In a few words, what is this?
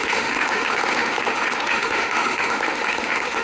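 applause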